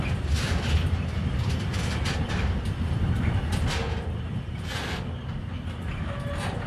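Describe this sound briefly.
Freight train of open wagons rolling past and away, wheels clacking over rail joints a few times at uneven intervals over a steady low rumble.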